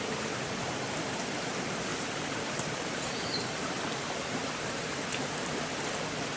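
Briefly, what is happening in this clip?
Steady rushing hiss of running water, like a small forest stream, with a few faint clicks on top.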